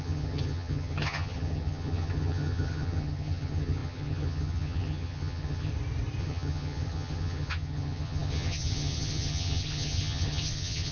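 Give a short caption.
Hot grease frying with a few scattered pops.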